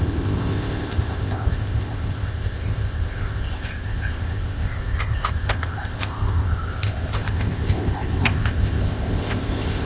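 Takoyaki batter sizzling in cast-iron takoyaki pans over gas burners, with scattered light ticks of bamboo skewers against the iron as the balls are turned. A steady low rumble runs underneath.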